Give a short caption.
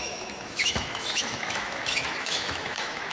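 Table tennis rally: a celluloid ball clicking sharply off the bats and the table, each strike with a short high ring.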